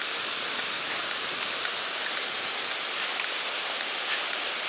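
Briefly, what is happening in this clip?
Steady rushing of Jennings Creek's water below the bridge, an even hiss, with faint ticks of footsteps on the pavement.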